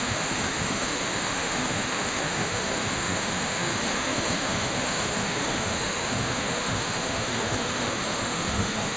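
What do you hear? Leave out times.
Waterfall pouring down a rock face: a steady, unbroken rush of falling water splashing onto the rocks below.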